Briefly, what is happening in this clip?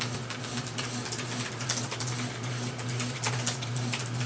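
Typing on a computer keyboard.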